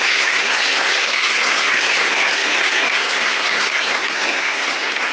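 Audience applauding: many hands clapping in a dense, steady wash that eases slightly near the end.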